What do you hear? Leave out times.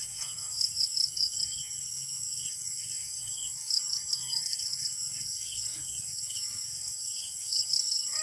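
Field insects, crickets among them, trilling steadily at a high pitch.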